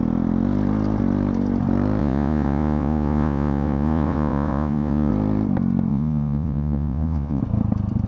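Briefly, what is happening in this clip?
Modified TVS Apache RTR 160's single-cylinder four-stroke engine being ridden off-road, its revs rising and falling over and over as the throttle is opened and closed.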